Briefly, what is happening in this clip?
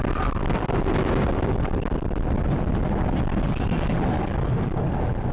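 Seven Dwarfs Mine Train roller coaster running fast along its track: a steady rumble from the train with heavy wind noise on the microphone.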